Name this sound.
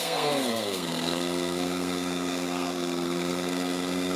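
fire pump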